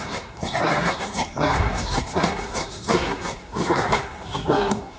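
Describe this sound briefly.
Stone pestle crushing and grinding garlic, ginger and turmeric into a spice paste in a stone mortar (Indonesian cobek and ulekan).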